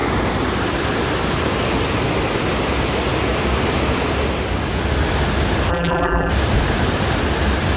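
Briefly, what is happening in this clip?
Mountain stream rushing over and between boulders: a steady, even rush of water.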